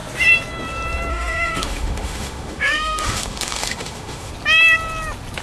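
Tabby cat meowing three times: one long, drawn-out meow, then a short one, then a louder meow near the end.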